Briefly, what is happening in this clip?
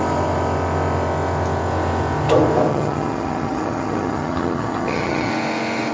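Potain MCT88 tower crane's electric drive running steadily under load, a whining hum with many steady tones, heard from the operator's cab.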